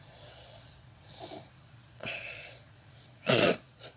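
A cat close to the microphone: a few soft breathy sounds, then one short, loud burst of breath about three and a half seconds in, with a smaller puff just after.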